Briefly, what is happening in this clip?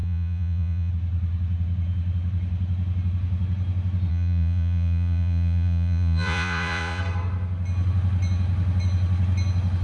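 Diesel freight locomotives, an EMD SD40-2 leading a GP15-1, rumbling steadily past while the lead unit's air horn sounds.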